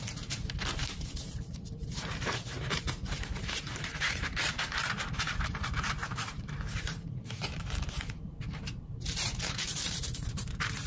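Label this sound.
aluminium foil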